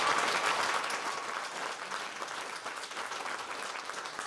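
Audience applauding, loudest at the start and gradually dying away.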